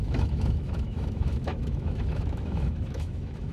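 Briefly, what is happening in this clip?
Steady low rumble of a car driving, heard from inside the cabin: tyre and road noise with the engine underneath, and a few faint clicks.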